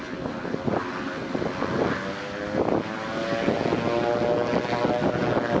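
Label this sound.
propeller aircraft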